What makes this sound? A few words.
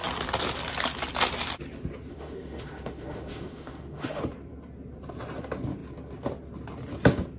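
paper wrapper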